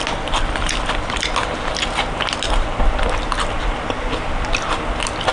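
A person chewing a mouthful of gado-gado, close-up mouth sounds of biting and chewing with many small scattered clicks and smacks throughout.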